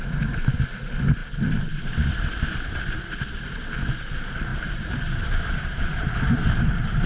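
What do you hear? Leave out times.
Strong wind buffeting the microphone of a kite-bar-mounted camera while kiteboarding at speed, a loud rumble with water rushing under the board.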